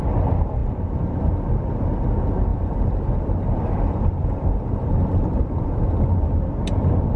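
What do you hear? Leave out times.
Steady road and engine noise inside a moving car's cabin, a low rumble.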